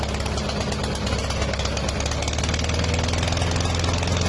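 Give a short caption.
Briggs & Stratton 675 Series single-cylinder mower engine running at a steady speed. It still runs this way despite a new coil, new plug, new head gasket, lapped valves and a very clean carburettor, so the fault being chased remains.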